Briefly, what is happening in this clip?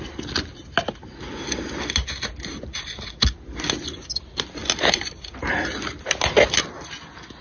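Busse Battle Mistress knife carving a notch into a thin dry wooden stick: irregular sharp clicks and cracks of the blade biting and splitting the wood, with soft scraping between. The cut goes hard, which the user puts down to the blade being thicker behind the edge.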